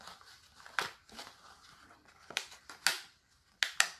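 Thin clear plastic cup strips clicking and crackling as fabric sock loops are woven and pressed onto them: a handful of sharp clicks, the loudest about three seconds in and twice near the end.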